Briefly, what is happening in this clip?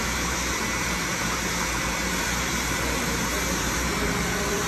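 Cordless hair trimmer running with a steady hum while its T-blade cuts short hair at the nape.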